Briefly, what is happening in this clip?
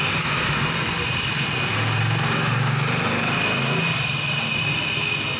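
Gas brazing torch flame burning steadily as a copper pipe joint on a refrigerator compressor is brazed.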